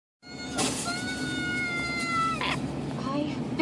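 A young woman's voice wailing in one long high cry, about a second and a half, that sags slightly in pitch. Short choked, sobbing voice sounds follow near the end.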